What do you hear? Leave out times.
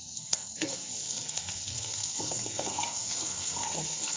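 Sliced green chillies, ginger and garlic sizzling in hot oil in a non-stick pan, with scattered crackles as they are stirred with a wooden spatula.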